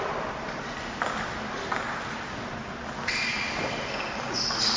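Table tennis ball clicking off the table and bats: single clicks about one and two seconds in, then quicker, brighter hits in the second half as a rally gets going.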